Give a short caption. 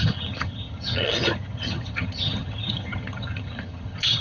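Close mouth sounds of eating grilled chicken by hand: scattered wet smacks and clicks of chewing and sucking at the meat.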